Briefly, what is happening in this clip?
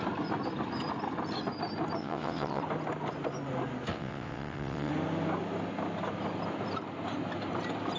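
Diesel engines of a Shantui DH17 crawler bulldozer and a dump truck running together.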